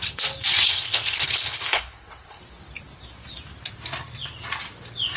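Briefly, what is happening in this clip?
Steel tape measure being pulled out, laid along a metal frame and let snap back, giving a string of sharp clicks, rattles and short whirring bursts at irregular intervals.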